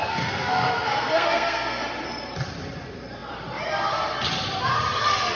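Volleyball rally in a gym: the ball struck by players' hands and forearms, with one sharp hit about two seconds in, under voices calling through the play. The sound echoes in the large hall.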